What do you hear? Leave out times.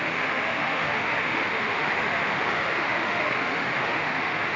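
Steady heavy rain, a constant even hiss with no rhythm or pitch.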